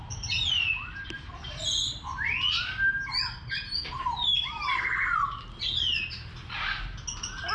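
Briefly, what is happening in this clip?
A mix of aviary birds calling together.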